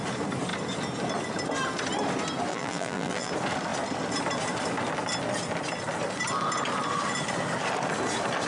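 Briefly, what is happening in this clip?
Small miniature-railway steam locomotive hissing steam.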